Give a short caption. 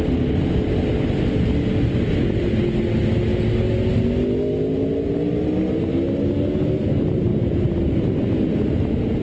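Motorcycle engine heard from on board while riding.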